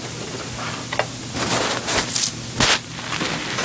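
Handling noise from a phone camera being set down: faint rustling and a small click, then one sharp knock a little before two and a half seconds in.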